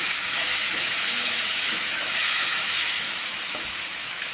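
Chicken and masala frying in a hot wok, a steady sizzling hiss.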